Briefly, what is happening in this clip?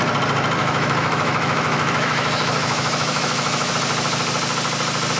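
A few knocks.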